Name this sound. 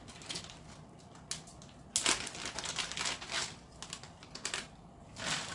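plastic packaging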